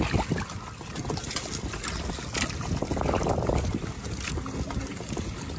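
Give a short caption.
Seawater splashing and lapping irregularly against a small boat, with some wind on the microphone.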